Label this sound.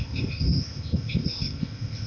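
insect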